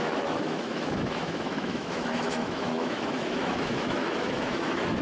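Navy Seahawk helicopter's rotor and turbine engines running steadily as it flies away over the water, mixed with wind on the microphone and the rush of the ship's wake.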